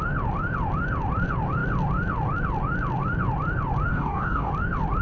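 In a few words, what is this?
police siren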